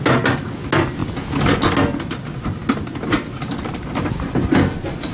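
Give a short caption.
Side cover of a Dell desktop computer case being handled and fitted onto the metal chassis: scattered clicks, knocks and scrapes.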